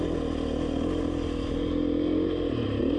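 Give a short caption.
Dirt bike engine running under way on a rocky trail, recorded on the bike itself.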